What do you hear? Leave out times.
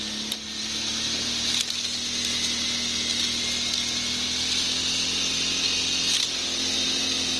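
Quad (ATV) engine running steadily while riding a snowy trail.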